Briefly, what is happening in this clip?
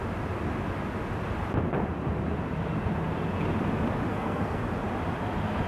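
Aerial fireworks display: sharp bangs of shells bursting at irregular intervals over a steady background rumble.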